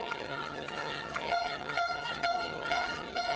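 A horn sounds five short, even toots, about two a second, starting a little under one and a half seconds in, over the chatter of a walking crowd.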